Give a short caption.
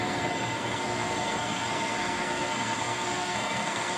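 Vertical milling machine running with an end mill taking an eighth-inch-deep cut along a quarter-inch keyway in a one-inch cold-rolled steel shaft: a steady machine hum with a constant whine.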